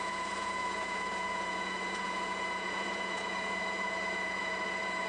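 Steady engine drone with a constant whine and hum that does not change.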